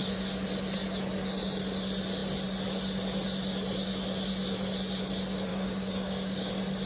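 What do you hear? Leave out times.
Picosecond laser firing repeatedly as its handpiece passes over the skin: a fast run of snapping ticks, over a steady low hum.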